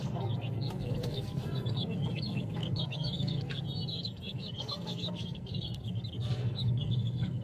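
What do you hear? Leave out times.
A flock of chicks peeping.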